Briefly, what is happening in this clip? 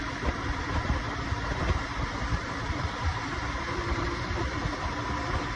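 Honda motorcycle ridden at speed on a highway: its engine runs steadily under a heavy, gusting rush of wind over the microphone.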